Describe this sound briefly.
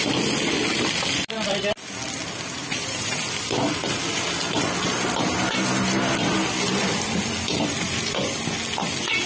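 Noodles stir-frying in a large black wok: a steady sizzle with frequent sharp clacks of a metal ladle against the pan as the noodles are tossed.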